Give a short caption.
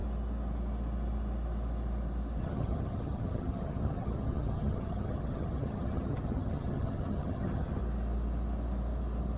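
Caterpillar 311 hydraulic excavator's diesel engine running at a steady low hum while its boom lifts a log slab hung on a chain and tips it up on end.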